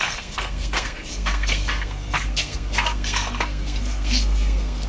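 Budgerigars chirping and chattering in short, irregular calls, over a low rumble.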